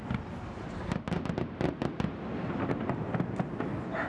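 Fireworks going off in the distance: many sharp bangs and cracks in quick succession over a continuous low rumble.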